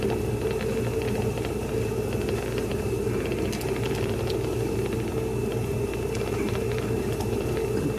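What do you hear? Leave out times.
Newborn Ragdoll kittens nursing.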